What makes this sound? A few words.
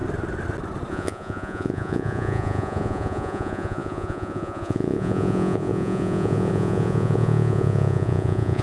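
pit bike engine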